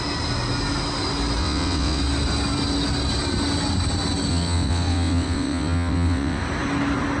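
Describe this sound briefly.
Bombardier Flexity 2 light-rail tram pulling into the platform and slowing, its electric whine falling in pitch over a steady low hum and rumble.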